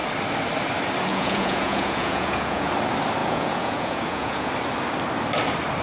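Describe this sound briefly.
Street tramway sounds: trams running on street-laid rails among road traffic.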